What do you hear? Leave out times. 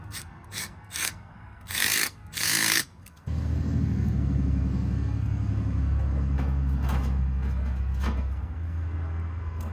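A hand ratchet clicking in short strokes as the blower motor's mounting band bolt is tightened.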